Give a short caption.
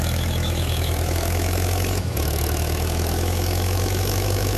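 Tractor diesel engine running steadily at a loud, constant level.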